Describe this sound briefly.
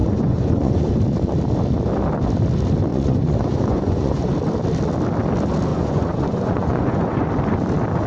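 Steady wind noise buffeting the microphone from a moving vehicle, mixed with the rumble of tyres rolling over a loose gravel road base.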